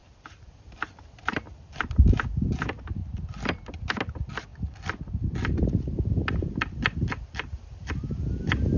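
Chef's knife slicing an onion and striking a wooden cutting board in quick, uneven strokes, about three or four a second, over a low rumble.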